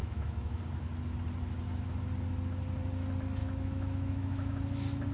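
Cabin noise inside a moving bus: a steady low engine and road rumble, with a whine that rises slowly in pitch as the bus gathers speed.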